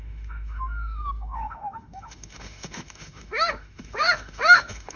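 Short bark-like animal calls that rise and fall in pitch: four loud ones in the second half, about half a second apart, after a quieter stretch with a low rumble.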